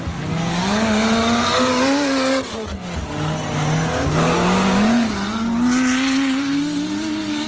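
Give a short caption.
Off-road 4x4 race vehicles' engines revving hard under full throttle. The engine pitch climbs and drops repeatedly.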